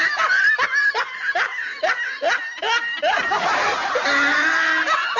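A person laughing hard: a long run of quick, rhythmic laughs, about three a second, with a drawn-out high note near the end.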